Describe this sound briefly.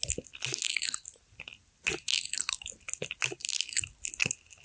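Wet mouth sounds on a binaural microphone's silicone ear: fast lip smacks, tongue clicks and sucking, very close on the microphone.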